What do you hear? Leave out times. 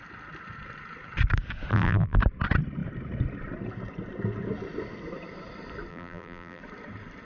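Scuba diver breathing through a regulator, heard underwater.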